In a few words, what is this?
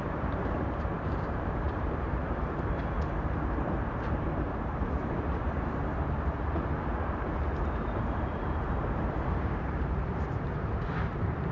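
freight train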